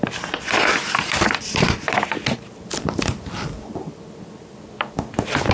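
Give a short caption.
Water-damaged magazine pages being turned and handled, the stiffened paper crinkling and crackling in repeated bursts with short pauses between the page turns.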